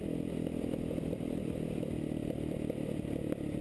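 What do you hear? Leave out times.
ATV engine running steadily under way, heard from on board the machine; the engine note shifts several times as the throttle or gear changes.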